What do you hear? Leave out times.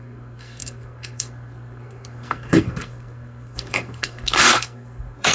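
A cordless drill runs in several short bursts against a 3D-printed plastic servo mount.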